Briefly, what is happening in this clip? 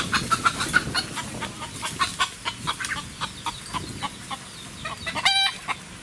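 Chicken clucking in a quick run of short clucks.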